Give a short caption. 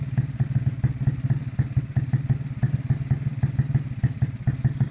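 Modified Honda Supra single-cylinder four-stroke engine, fitted with Honda Sonic 150 valves, idling steadily on the stand. It runs with an even, rapid, sharp beat.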